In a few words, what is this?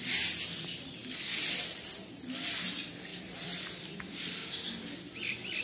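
cleaning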